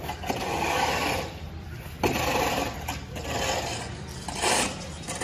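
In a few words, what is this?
scraping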